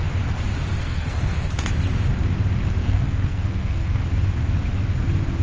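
Steady high-pitched insect chorus, with a single sharp click about one and a half seconds in.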